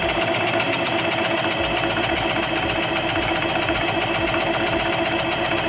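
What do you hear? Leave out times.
Singer electric sewing machine running steadily at speed, the needle stitching rapidly through cotton fabric with an even, fast beat.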